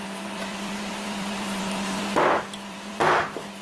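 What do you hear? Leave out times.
Metal parts of a lathe's three-jaw chuck knocking and clinking as they are handled on a wooden workbench, in irregular sharp clicks and knocks. A steady low hum runs underneath.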